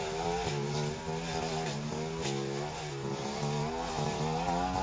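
Backpack brush cutter's small engine running while its blade cuts through weeds and brush, the engine note rising and falling as the load changes, with a few brief swishing strokes.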